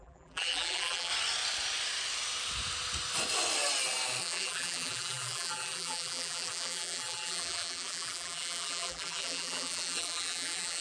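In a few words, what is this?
angle grinder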